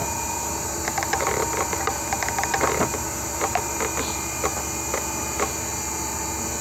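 Toshiba MK6014MAP 2.5-inch laptop hard drive spinning with a steady faint whine, its heads seeking in a run of irregular sharp clicks that start about half a second in and die away near the end. The drive still works but is rated in bad health, with its head load/unload cycle count worn below threshold.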